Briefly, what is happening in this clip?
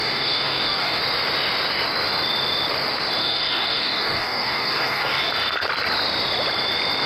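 Insects chirping in a steady repeating pulse over trail-camera microphone hiss.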